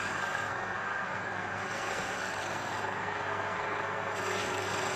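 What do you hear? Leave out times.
Wood lathe running while a turning tool cuts a spinning wooden spindle for a mallet.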